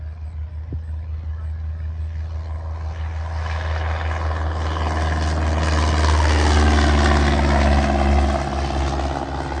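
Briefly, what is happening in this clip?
Single-engine high-wing Cessna's piston engine and propeller at full takeoff power, growing louder as the plane climbs out and passes close.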